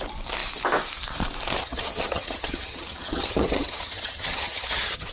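Clear plastic wrapping crinkling and tearing as it is pulled off a small packaged box, in an irregular run of crackles with a few light knocks.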